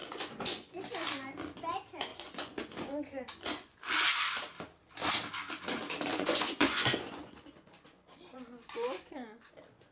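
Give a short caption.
Plastic Beyblade spinning tops launched with ripcord launchers, spinning and clashing against each other inside a plastic tub lid, with repeated rattling clatter and sharp clicks that come in several long runs.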